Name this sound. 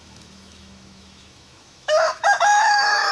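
rooster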